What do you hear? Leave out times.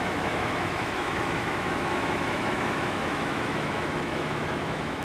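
Large tour bus's diesel engine idling steadily close by, with a broad hiss over its low hum.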